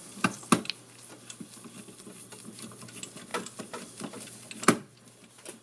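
Screwdriver turning a spring-loaded heatsink mounting screw on a CPU cooler: faint rapid ticking and scraping, with a few sharp clicks, the loudest about five seconds in.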